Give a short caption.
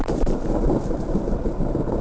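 Steady low rumble of a DN iceboat's runners skimming over black ice, mixed with wind buffeting the microphone as the boat sails at speed.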